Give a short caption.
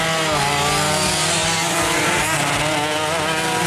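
Two-stroke 125 cc underbone racing motorcycles at full throttle, more than one engine at once, their high, buzzing note climbing and dropping again and again as they accelerate and ease off.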